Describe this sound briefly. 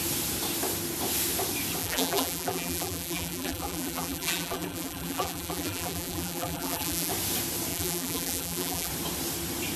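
Gas wok burner running with a steady rushing noise under a stir-fry sizzling in the wok. A metal ladle clanks and scrapes against the wok now and then.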